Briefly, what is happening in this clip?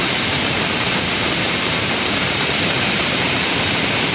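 Dry-ice blasting gun firing a continuous jet of compressed air and dry-ice pellets, a loud steady hiss, as it strips limescale from an aluminium tread plate.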